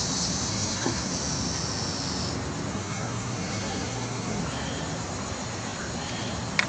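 Outdoor ambience: a high, steady chirring of crickets that stops about two and a half seconds in, over a low steady rumble. A single sharp click comes near the end.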